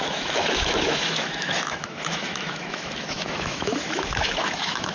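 Water sloshing and splashing as a hooked smallmouth bass thrashes at the surface of a swift creek, over the steady rush of the current, with scattered light clicks.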